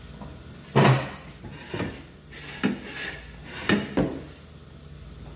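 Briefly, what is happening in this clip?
Dishes being handled on a table: a series of about six knocks and clinks of plates, a small container and a spoon.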